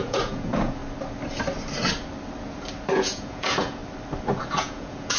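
Handling a desktop microscope slide scanner's slide holder and a glass microscope slide while swapping slides: a run of irregular clicks, taps and short scrapes, the loudest about three seconds in and again near the end.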